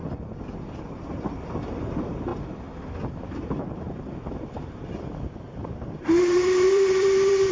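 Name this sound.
steam whistle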